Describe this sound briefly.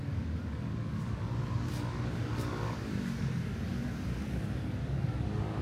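Street traffic: a steady low rumble of vehicles.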